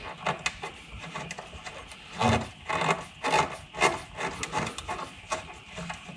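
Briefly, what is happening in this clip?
Irregular clicks, taps and rubbing of hand work on metal and plastic parts, coming in clusters with short pauses, over a faint steady hiss.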